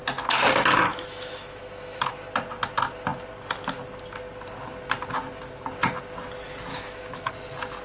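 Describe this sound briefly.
Irregular plastic clicks, knocks and rattles of a Turnigy 9X transmitter's plug-in RF module being worked loose from its rear bay by hand, with several louder knocks. A faint steady hum sits underneath.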